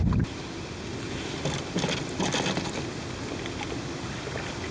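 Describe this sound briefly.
Water sloshing and lapping around a small pontoon boat, with scattered short splashes and knocks.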